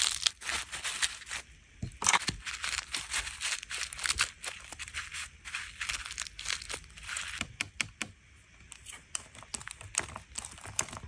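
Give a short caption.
Plastic cling wrap crinkling as fingers press it into a small plastic case.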